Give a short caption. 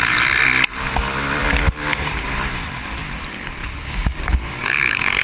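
KTM 350 SX-F's single-cylinder four-stroke engine revving up and down through the gears under race load, heard from the bike's own onboard camera. Wind buffets the microphone, and sharp knocks come now and then from the bike hitting bumps.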